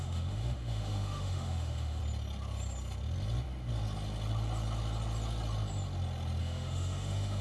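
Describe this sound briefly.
Komatsu D20P bulldozer's diesel engine running.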